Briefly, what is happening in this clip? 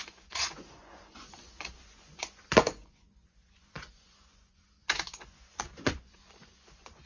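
Irregular clicks, taps and short scrapes of hand tools and loose saw chain being handled on a Makita cordless chainsaw stripped down on the bench.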